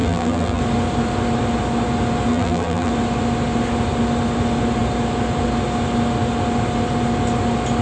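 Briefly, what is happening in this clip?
Mercedes-Benz city bus idling while stationary, heard from inside the cabin: a steady low rumble with a constant droning hum.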